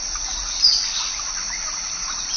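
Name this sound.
birds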